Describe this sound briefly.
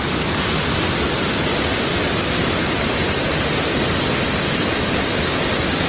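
Flood-swollen, muddy mountain stream rushing over boulders: a steady, dense roar of torrential water.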